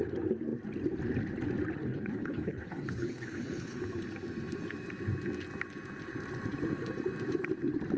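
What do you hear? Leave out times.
Muffled underwater bubbling and gurgling from a scuba diver's regulator and exhaled air bubbles.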